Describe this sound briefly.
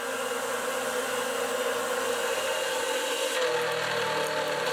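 38 mm four-insert face mill on a 750 W CNC mill spindle at 2500 RPM, cutting aluminium 0.2 in deep.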